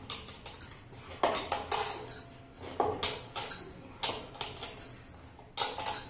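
Bangles clinking against one another and the ceramic bowl as a hand kneads damp poha, more than a dozen light clinks at uneven intervals.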